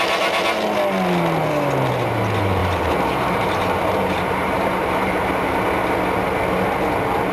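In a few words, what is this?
car engine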